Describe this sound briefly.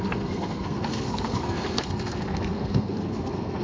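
Sea water sloshing and lapping against the hull of a small fishing boat: a steady wash with small splashes and ticks scattered through it.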